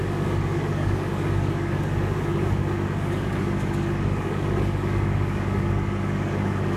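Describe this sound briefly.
Ride train running steadily, heard from aboard: a low, even engine drone with rolling rumble, unchanging in pitch and level.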